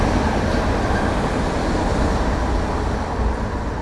Brussels, Avenue Brugmann, Ambulance and tram 92 afterwards.
Saint-Gilles, Belgium, 30 November 2011, 11:17